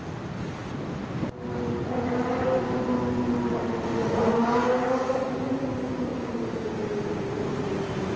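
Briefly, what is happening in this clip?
Steady rumble of vehicle noise.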